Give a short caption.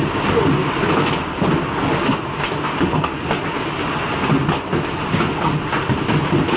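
Hailstorm: rain and hail falling, a steady hiss with many irregular sharp ticks of hailstones striking.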